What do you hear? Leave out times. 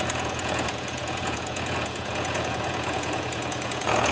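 Machine-shop metalworking.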